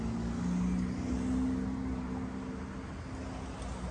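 A motor vehicle's engine hum swells during the first second or so and fades away after about three seconds, over a steady low rumble of street traffic.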